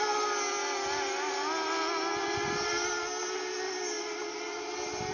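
Several radio-controlled racing boats running at speed together, their small engines making an overlapping high whine whose pitches waver up and down independently as the boats work around the course.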